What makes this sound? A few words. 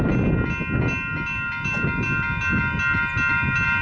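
crossing bell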